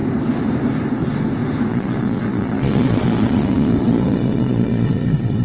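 Gas burner of a homemade metal-melting furnace running with a steady rushing noise, just lit. The hiss turns slightly duller about two and a half seconds in.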